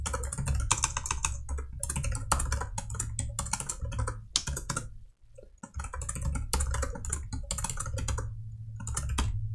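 Computer keyboard typing: quick runs of keystrokes with a brief pause about halfway through.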